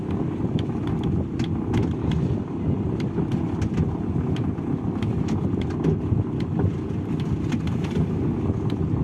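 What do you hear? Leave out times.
Fishing boat's inboard engine running steadily, driving a deck capstan that hauls in rope, with scattered clicks and creaks of the rope on the wooden drum.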